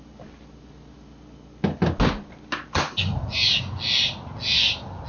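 A few wooden knocks as proofing baskets are set down on a wooden counter, then a bird's harsh, noisy call repeated about twice a second.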